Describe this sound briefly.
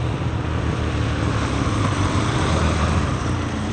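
Road vehicles passing close by on a winding road.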